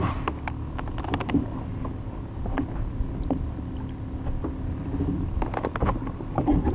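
Scattered knocks, taps and wet slaps as an angler handles a fish on his lap in a kayak, over a low wind rumble on the microphone. The knocks come closer together and louder about five and a half seconds in.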